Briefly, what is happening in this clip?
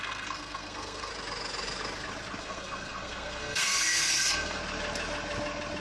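Old BMC dump truck's diesel engine idling steadily.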